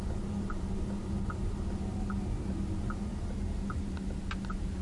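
Car cabin noise while driving slowly: a steady low rumble of road and engine with a faint hum. A soft tick repeats evenly about every 0.8 seconds.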